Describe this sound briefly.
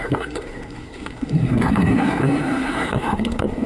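Scuba regulator breathing underwater.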